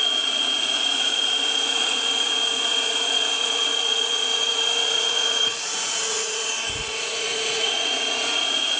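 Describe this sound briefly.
NOVETE cordless handheld wet-and-dry vacuum cleaner with a 100 W motor, running as it is worked over carpet and curtains: a steady high whine over rushing air, dipping slightly in level a few times.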